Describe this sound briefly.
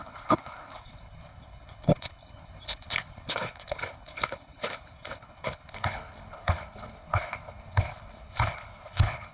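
Steady high insect drone.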